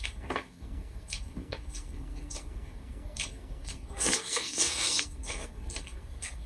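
Close-up wet chewing and lip-smacking of pork trotter and rice eaten by hand: a run of short sticky clicks, with a longer hissing suck about halfway through.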